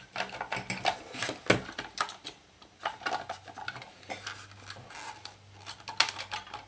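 Irregular metallic clicks and rattles as the chrome wire guard and metal parts of a 1970s AEPI desk fan are handled and worked loose during disassembly.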